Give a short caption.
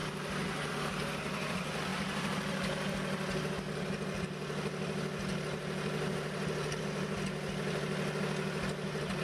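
Six-cylinder Ford flathead truck engine of a 1952 Funk-converted Ford tractor running steadily as the tractor is driven.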